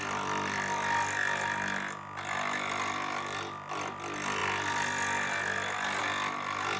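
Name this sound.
bench grinder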